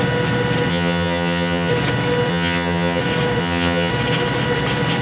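A steady hum with a few fixed tones, joined by several faint short taps or rustles.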